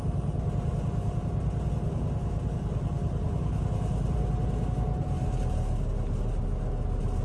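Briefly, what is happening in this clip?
Scania Citywide LFA city bus driving, heard from inside the passenger cabin: a steady engine drone and road rumble.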